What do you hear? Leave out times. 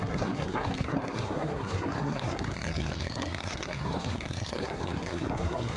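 Steady engine drone and road noise of a vehicle on the move, heard from on board as it rides through traffic.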